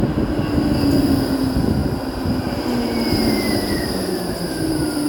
Sound effects > Vehicles
11tram tostophervanta
A tram is slowing down to a stop. Recorded on a Samsung phone in Hervanta, Finland
travel, public-transport, tram